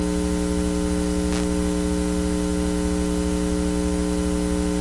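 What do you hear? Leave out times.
Steady electrical hum: a low buzz made of several fixed tones over faint hiss.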